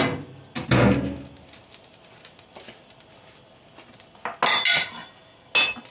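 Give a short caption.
Pots and utensils being handled at the stove: a glass lid put on a stainless steel stockpot, a metal ladle laid on a wooden cutting board and a plate set down, heard as about ten separate clanks and knocks with pauses between them.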